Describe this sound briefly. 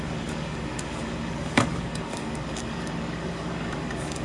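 Hands handling a hard drive's controller board and ribbon cables: a handful of short, sharp clicks and taps of plastic and metal parts, over a steady low hum.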